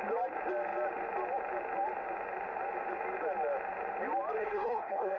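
A weak voice transmission from a distant station heard through an Icom transceiver's loudspeaker. Faint, barely readable speech sits under a steady hiss of band noise, squeezed into a narrow, tinny voice band. The signal is poor in this direction: a five-by-one report.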